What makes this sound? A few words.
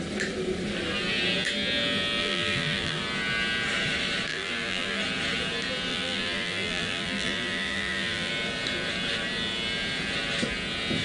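hair clipper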